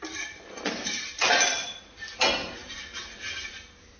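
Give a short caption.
Pieces of bent sheet metal being handled.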